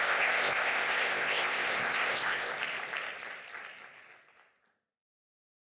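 Audience applauding after a talk, steady at first, then fading out and gone about four and a half seconds in.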